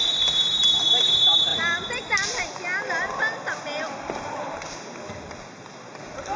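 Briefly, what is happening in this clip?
Indoor basketball game on a hardwood court: the ball bouncing, sneakers squeaking, and players calling out.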